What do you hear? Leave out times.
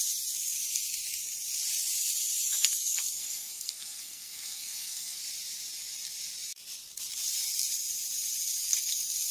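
Plastic toy shovel scraping and scooping through fine dry sand: a steady gritty hiss that swells and eases.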